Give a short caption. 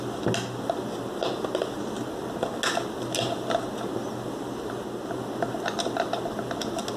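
Irregular small clicks, taps and scrapes of 35 mm film, the metal take-up spool and the Zorki 1 rangefinder's body being handled as the film is threaded onto the spool and slid into the camera. A steady low hiss runs underneath.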